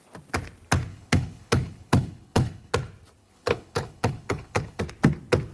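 A gloved hand taps a new rubber upper door weatherstrip seal down onto its track along the top of a Dodge Ram 2500 cab, seating the seal's metal-reinforced clip channel onto the lip. It is a steady run of short, dull taps, about two to three a second, with a brief pause about halfway through.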